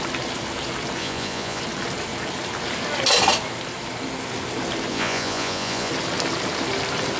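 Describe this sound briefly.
Sweet-and-sour sauce simmering in a frying pan, a steady low bubbling hiss.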